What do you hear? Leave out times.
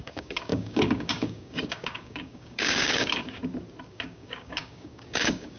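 Power tool turning a 14 mm socket on an extension, spinning out engine-mount bolts.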